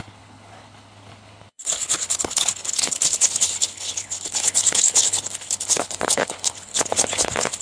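A knife scraping scales off a fresh fish in rapid, repeated scratchy strokes, starting about one and a half seconds in.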